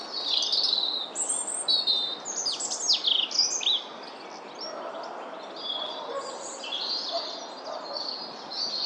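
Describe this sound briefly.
Small birds chirping and calling in quick, varied bursts.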